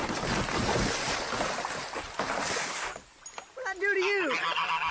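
Domestic goose attacking at close range: a loud flurry of beating wings and splashing water for about three seconds, then after a brief lull the goose honks repeatedly near the end.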